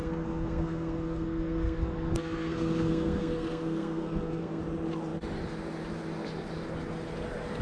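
A steady low motor or machine hum, holding one even pitch, with wind rumbling on the microphone.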